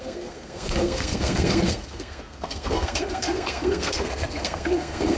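Domestic pigeons cooing in a loft, short low coos repeating through the second half. A single sharp click comes about a second in.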